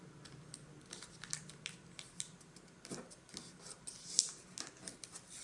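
A sheet of origami paper being folded and creased by hand: a scatter of soft, crisp rustles and ticks as the fingers press the folds flat, the loudest about four and a half seconds in.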